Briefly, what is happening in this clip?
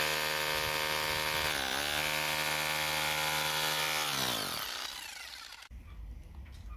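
Bosch PBH 2100 RE SDS-plus rotary hammer drilling into concrete: a steady motor whine whose pitch dips briefly each time the bit bogs down under load.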